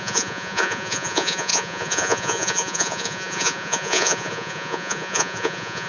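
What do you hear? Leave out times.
Irregular metallic clicks, knocks and clatter from a steel battery hold-down bracket being fitted and the batteries shifted inside a sheet-metal UPS case. A faint steady whine runs underneath.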